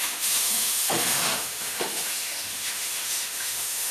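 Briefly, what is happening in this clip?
Water running from a tap into a kitchen sink as a steady hiss.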